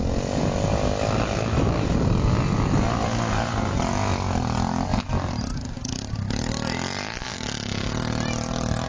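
Motorcycle engine running and revving, its pitch rising and falling as it works over a muddy dirt track.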